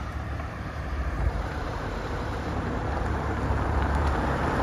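Street traffic: a car approaching on the road, its engine and tyre noise growing steadily louder toward the end, over a low rumble.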